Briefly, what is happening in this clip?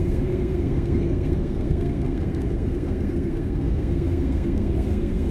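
Steady low rumble inside a jet airliner's cabin, its engines running at low power as it moves along the taxiway.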